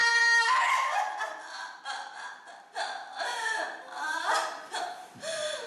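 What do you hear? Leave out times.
A woman's voice acting out madness.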